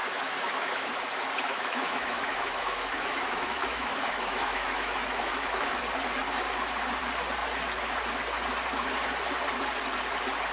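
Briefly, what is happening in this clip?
Stream water flowing steadily over rocks.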